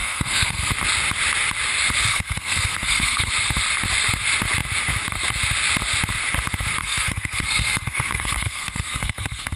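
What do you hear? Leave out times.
Fanatic Falcon slalom windsurf board planing over choppy water: the hull slaps the chop in a rapid, uneven string of knocks over a rushing hiss of water and spray.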